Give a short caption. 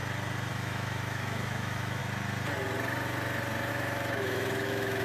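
Craftsman 2700 psi pressure washer's Briggs & Stratton 175cc OHV engine running steadily.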